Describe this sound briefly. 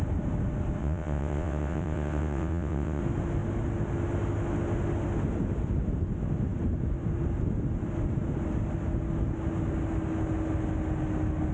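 Steady wind rush on the microphone and road noise of travel along a highway.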